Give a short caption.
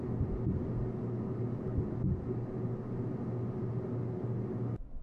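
Fridge-freezer humming steadily.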